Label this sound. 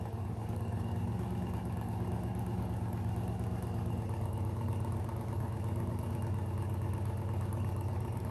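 truck engine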